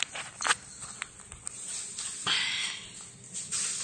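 Scattered light taps and clicks, then two short rustling scuffs: movement close to the microphone, with footsteps and handling noise.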